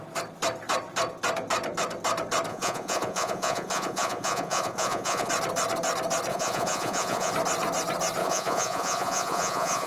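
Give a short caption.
A VGS-20 chamber cutter cutting around an intake valve seat in a 454 big-block Chevy cylinder head, unshrouding the valve.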